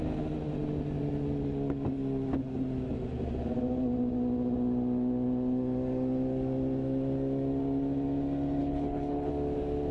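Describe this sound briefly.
BMW S1000RR's inline-four engine and exhaust running under way at a fairly steady pitch. The pitch eases down and swells back up slowly as the throttle changes.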